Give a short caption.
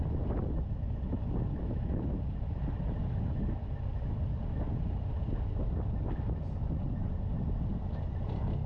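Heavy-duty tow truck's diesel engine running steadily, with several short hisses of air now and then.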